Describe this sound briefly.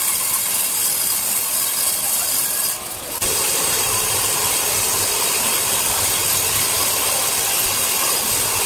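Horizontal band sawmill ripping lengthwise through a large squared log: a steady, hissing cut of the blade in the wood over the running machine.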